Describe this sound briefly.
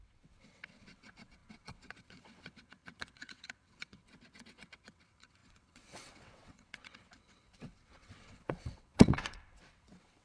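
Handheld gas torch flame hissing steadily as it heats the cast-iron end bell of a 1914 F. Bissell electric motor.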